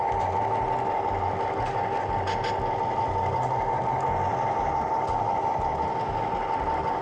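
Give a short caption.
HO-scale model train running along the track, heard from on board: a steady high-pitched electric motor whine over a low rolling rumble of wheels on rail.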